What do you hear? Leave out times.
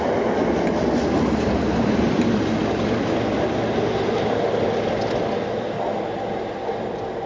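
A Network Rail test train passing, worked by two Class 37 diesel locomotives with English Electric V12 engines, with the yellow test coaches rolling by on the rails.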